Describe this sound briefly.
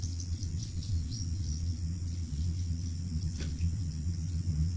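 Outdoor ambience: a steady high insect drone and a few short bird chirps over a low, even rumble.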